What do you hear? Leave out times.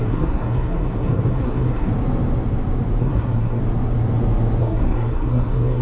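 Mazda MX-5's four-cylinder engine heard from inside the cabin at racing speed, its pitch rising several times as it accelerates through the gears and holding steady in between, over steady road and wind noise.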